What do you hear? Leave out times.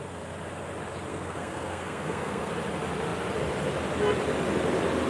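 A light box truck driving past on the road.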